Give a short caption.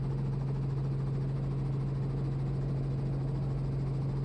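Helicopter engine and rotor running on the ground, heard from inside the cabin: a loud, steady hum with a strong constant low drone.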